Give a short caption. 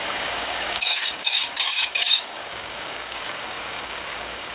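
Cabbage stir-fry sizzling in a steel pan while a metal spoon stirs it, scraping and clanking against the pan in runs of sharp strokes.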